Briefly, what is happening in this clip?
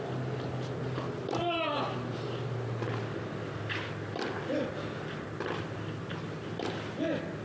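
Tennis rally on a clay court.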